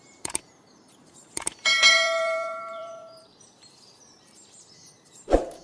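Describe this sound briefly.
Small birds chirping.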